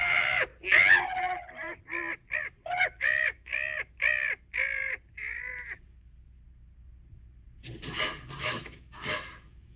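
A large crow-like bird cawing harshly: a quick run of about ten calls, the first two longest, then after a pause of about two seconds a few more calls near the end.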